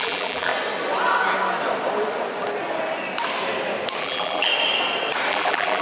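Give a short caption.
Badminton rally on a wooden sports-hall court: rackets strike the shuttlecock in sharp, repeated cracks, while shoes squeak briefly and often on the floor. Voices chatter in the background, and everything echoes in the large hall.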